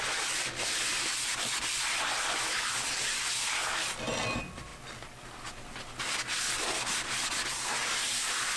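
Paper towel rubbed over the face of a new brake rotor, a steady scratchy wiping with a brief pause about halfway through, as the brake cleaner and anti-rust shipping film are wiped off.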